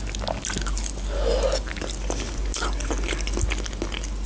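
Close-miked chewing of a mouthful of soft potato: small wet mouth clicks and smacks, with a short hummed 'mm' about one and a half seconds in.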